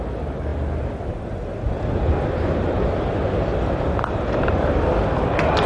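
Cricket ground crowd murmur on a TV broadcast, with one sharp crack of bat on ball about four seconds in. Crowd applause begins to swell near the end as the ball goes for runs.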